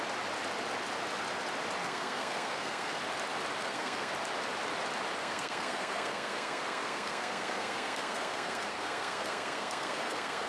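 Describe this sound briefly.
Heavy rain falling steadily, a dense even hiss with a few sharper drip ticks, growing slightly louder over the stretch.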